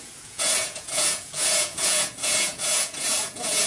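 Rhythmic rasping strokes of a hand tool worked back and forth, about two and a half a second, starting about half a second in.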